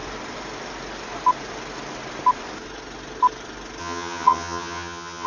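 Film countdown leader beeps: short, identical high beeps, one each second, five in all starting about one and a half seconds in, over a steady hiss.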